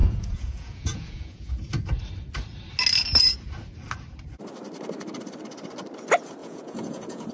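Hand work on a car's rear brake caliper: a wrench and the caliper slide bolt clicking and scraping, metal on metal, with a short ringing clink a little over two and a half seconds in. After that the handling goes faint, with one more click.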